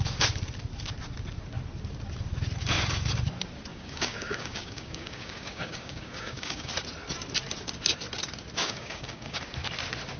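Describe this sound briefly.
Hands rustling dry leaf litter and pushing small sticks into the soil.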